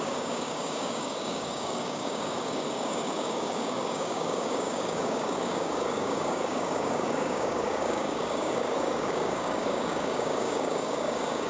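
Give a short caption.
Airbus H135 (Eurocopter EC135) twin-turbine helicopter running on the ground with its main rotor turning: steady turbine whine over rotor noise.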